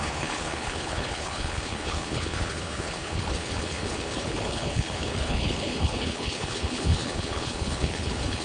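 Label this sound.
impact driver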